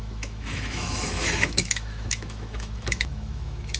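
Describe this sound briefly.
Snap-off utility knife cutting through leather against a plastic cutting mat: a series of short scraping strokes and small clicks, over a steady low hum.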